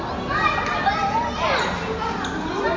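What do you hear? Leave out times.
Background chatter of children and other visitors, many voices overlapping, none of them close enough to make out words.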